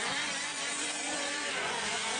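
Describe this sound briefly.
Several 1/5-scale gas RC trucks' small two-stroke engines buzzing and revving up and down at different pitches, overlapping one another.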